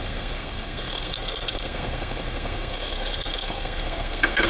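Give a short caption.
5-disc CD changer's carousel mechanism working as it changes discs.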